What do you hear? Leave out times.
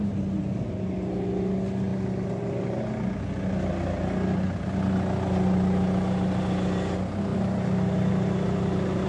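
Ford Mondeo engine running with a failing power steering pump giving a steady pitched whine.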